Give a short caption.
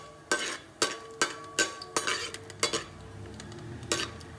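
Metal spoon stirring cashew nuts frying in ghee in a metal pot.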